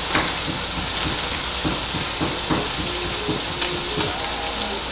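Chicken, tomatoes and oil frying in a karahi, sizzling steadily, with a few soft taps as spice powder is shaken in from a foil packet.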